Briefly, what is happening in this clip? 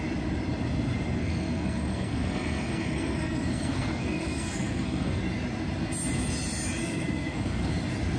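Intermodal freight train's double-stack well cars rolling past: a steady rumble of steel wheels on rail.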